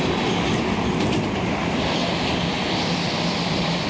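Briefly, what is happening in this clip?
Interior of a Montreal Metro MR-63 rubber-tyred subway car running through the tunnel.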